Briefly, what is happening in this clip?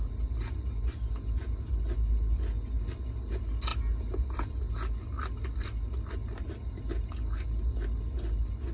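Close-up eating sounds: a person chewing crisp fried dried fish (tuyo) with rice, scattered short crunches and clicks over a steady low hum.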